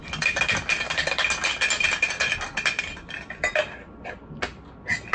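Manual can opener cranking around the lid of a metal Funko Soda can: a rapid run of metallic clicks with a steady high ring for about three seconds, then a few separate clicks and knocks, the loudest near the end.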